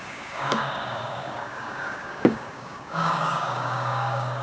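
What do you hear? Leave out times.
People breathing deeply and audibly in long, noisy breaths.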